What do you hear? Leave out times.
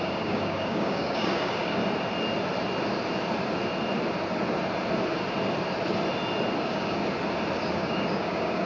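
Steady, unbroken running noise of machinery, with a faint high whine over it.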